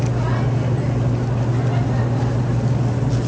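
Refrigerated deli display case running with a steady low hum, under a hiss of store background noise.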